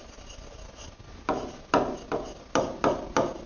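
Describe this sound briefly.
Pen writing on an interactive display board: a string of short scratchy strokes and taps.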